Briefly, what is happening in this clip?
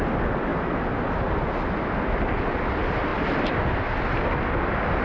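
Continuous roar of whitewater rapids heard from a kayak running them, with waves breaking over the bow and against the boat-mounted camera.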